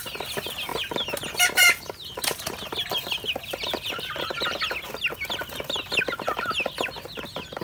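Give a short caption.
A flock of young chickens peeping and cheeping nonstop while they peck feed from a plastic dish, with a steady patter of sharp pecking clicks.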